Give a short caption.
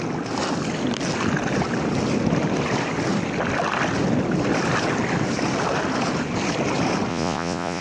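Wind buffeting the microphone and choppy waves splashing against the hull of a sailing sea kayak under way.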